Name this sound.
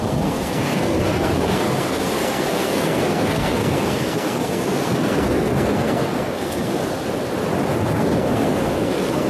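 sea waves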